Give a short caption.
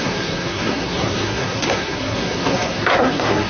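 Knife work on a pig carcass at a cutting board: a few short knocks and scrapes.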